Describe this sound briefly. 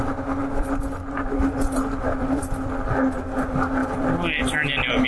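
Electric hub motor of an Eahora Juliet e-bike whining while riding, its pitch following road speed.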